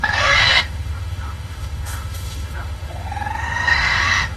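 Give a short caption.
Jungle chicken (junglefowl) calling.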